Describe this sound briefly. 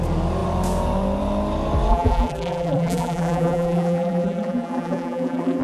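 Cars accelerating hard past on the road, their engines revving with the pitch climbing, dropping back and climbing again, several engines overlapping.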